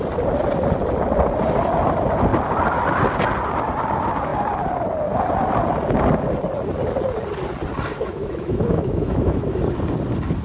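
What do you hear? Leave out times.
Wind rushing over a phone microphone during a downhill ski run: a steady low rumble with a wavering whistle that rises and falls, over the hiss of skis sliding on snow.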